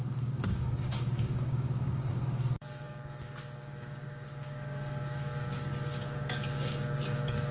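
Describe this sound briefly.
Water boiling hard in a pot on a cooktop, a steady rushing with a low hum.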